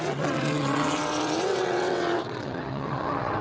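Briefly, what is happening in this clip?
Drift cars sliding under power: their engines rev hard, the pitch swinging up and down without a break, over tyre squeal and skidding. Two or more engines overlap.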